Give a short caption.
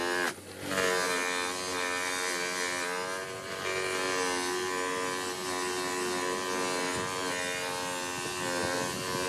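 Pedestal bench polishing motor running with a red foam buffing pad as a plastic headlight lens is pressed against it, a steady motor whine whose pitch wavers up and down under the changing load.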